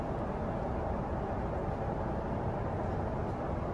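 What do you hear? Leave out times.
Steady cabin noise of a Boeing 777-200LR airliner in flight: an even, low rush that does not change.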